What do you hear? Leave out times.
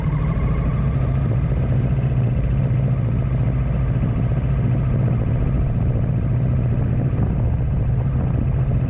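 Kawasaki Z650's parallel-twin engine running at low, steady revs, a constant loud hum with no revving.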